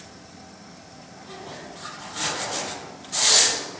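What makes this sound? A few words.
clapping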